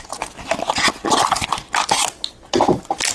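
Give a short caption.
Handling of a hockey card hobby box and pack: the cardboard box is opened with irregular rustles and scrapes.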